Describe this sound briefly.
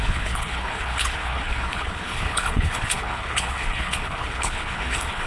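A person chewing pizza close to the microphone.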